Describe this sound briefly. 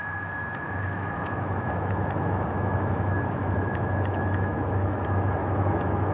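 Distant BNSF freight train's diesel locomotives working under power as the train gains speed.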